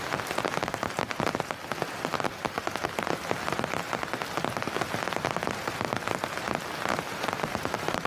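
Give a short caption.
Heavy pouring rain: a steady, dense patter of countless drops.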